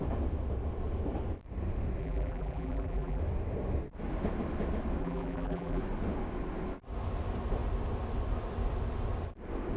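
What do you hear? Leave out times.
Running noise of an electric commuter train heard from inside the car: a steady low rumble of wheels on rail, broken by several abrupt cuts.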